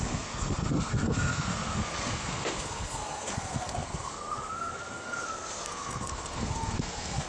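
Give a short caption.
Emergency-vehicle siren wailing.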